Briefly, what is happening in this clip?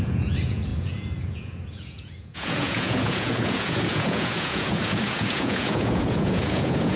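Thunderstorm.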